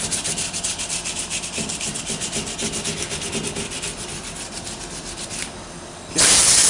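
Quick back-and-forth hand sanding with 150-grit sandpaper on the lip of a car wheel, about five strokes a second, scuffing the road rash before body filler goes on. About six seconds in, a loud hiss of compressed air from a blow gun cuts in for nearly two seconds.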